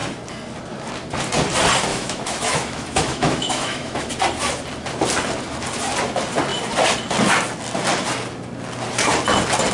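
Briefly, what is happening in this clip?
Irregular scuffs, thuds and slaps of light-contact sparring: feet shuffling and stepping on foam mats, with light hand contact between the two fighters.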